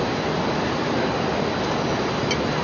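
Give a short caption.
River water rushing steadily, an even unbroken noise.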